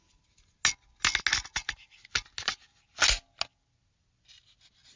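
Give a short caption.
A handgun magazine being loaded.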